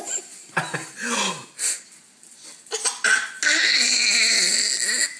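Baby vocalizing and laughing: short voiced coos, then a long breathy laugh about three and a half seconds in, and a pitched squeal near the end.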